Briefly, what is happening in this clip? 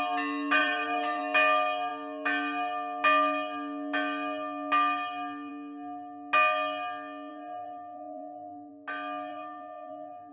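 Two bronze church bells, a 160 kg bell tuned D-sharp/E-flat and a 60 kg bell tuned B-flat, ringing together as they swing to rest. The clapper strikes grow fewer and farther apart.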